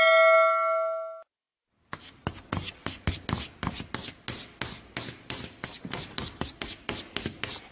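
A chime rings at the start and fades over about a second and a half. After a short pause, a marker pen scratches across a writing surface in quick strokes, about four a second.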